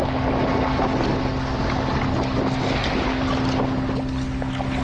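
Wind buffeting the microphone and water splashing around a sea kayak being paddled, with a steady low hum underneath.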